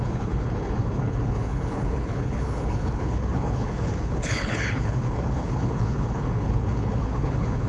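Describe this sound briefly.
Steady road noise of a moving car, a constant low rumble of tyres and engine.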